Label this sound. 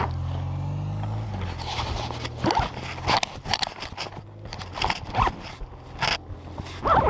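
motorcycle engine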